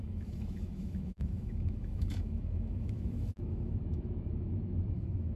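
Steady low road and engine rumble inside a moving car's cabin, broken by two brief drops about one and three seconds in.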